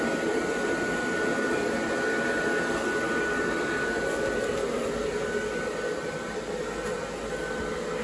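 The base blower fan of a yard inflatable running steadily as it inflates the snowman: a constant rush of air with a faint high whine.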